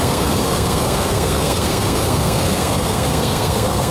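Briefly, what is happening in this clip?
Floodwater discharging through a dam's opened spillway shutters: a steady, loud rush of churning water.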